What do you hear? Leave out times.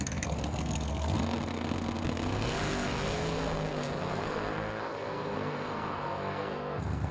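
Drag racing cars' engines at the starting line, loud and running hard, revving with rising pitch. Several short clips are cut together.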